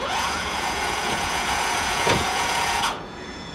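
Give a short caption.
Train at a station.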